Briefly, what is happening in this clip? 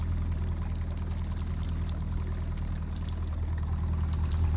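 Bass boat outboard motor running slowly at low throttle, a steady low hum.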